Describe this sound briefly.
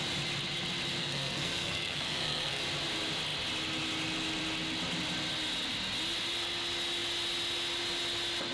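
Cordless drill motor running continuously under load, its whine stepping up and down in pitch a few times as the trigger is eased and squeezed.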